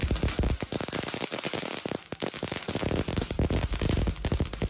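A string of firecrackers going off: a fast, irregular crackle of sharp bangs, thinning briefly about one and a half seconds in before picking up again.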